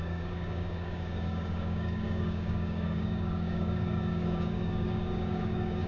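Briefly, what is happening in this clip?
Farm tractor's diesel engine running steadily, heard from inside the cab while it pulls a tillage rig through the field.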